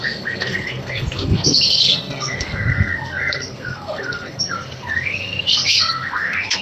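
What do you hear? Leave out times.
Lovebirds chirping: bursts of high-pitched chirps from several birds, overlapping.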